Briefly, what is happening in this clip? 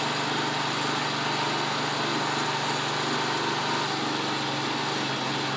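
John Deere JX75 walk-behind mower's engine running steadily just after a choked cold start.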